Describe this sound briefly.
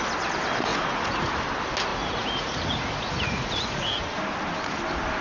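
A few sharp clicks over a quiet outdoor background.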